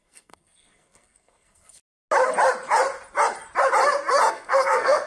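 Kangal shepherd dog barking hard in a rapid, unbroken run, about three barks a second, starting a little over two seconds in. It is worked up into a rage at another dog across the yard.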